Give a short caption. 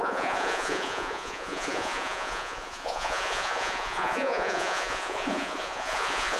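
Pool water splashing and churning as plastic gallon jugs are pushed and swung through it underwater.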